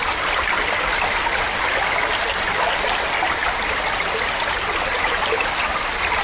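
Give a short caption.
Steady, even rush of running water like a flowing stream, with a few small splashes standing out now and then.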